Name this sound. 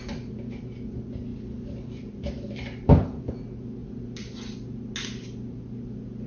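spoon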